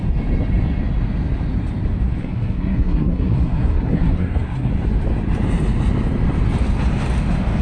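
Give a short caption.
Loaded steel gondola cars of a long freight train rolling slowly past: a steady rumble of wheels on rail, with wind buffeting the microphone.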